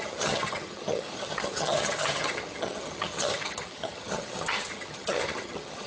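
Benchmade folding knife with an S30V steel blade shaving a softwood post: about six hard strokes, each a sharp scraping crack as the blade bites and a wood shaving comes off with little effort.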